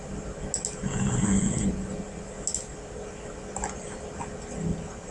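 A few computer mouse clicks, each a quick double tick of button press and release, spaced a second or two apart, as menus are clicked through on screen.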